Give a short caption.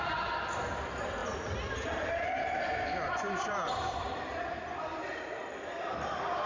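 Players' and onlookers' voices echoing in a gymnasium, with a basketball bouncing on the hardwood floor.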